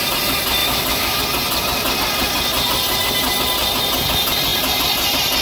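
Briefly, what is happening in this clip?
Steam traction engine driving a belt-driven saw bench, its exhaust beating steadily.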